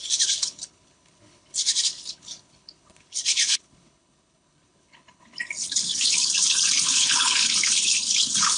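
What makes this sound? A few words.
water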